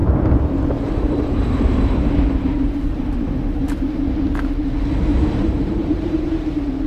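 Steady low rumbling ambience with a sustained droning hum, and a few faint crackles in the second half.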